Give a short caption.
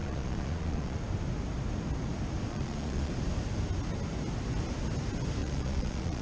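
Whitewater river rushing and cascading through a narrow rock gorge.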